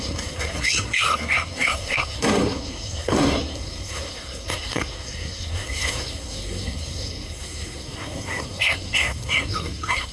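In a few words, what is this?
puppy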